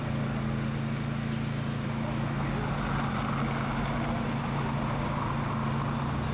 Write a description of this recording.
saturday night emergency repair of a power line, the city, the country & me: july 7, 2012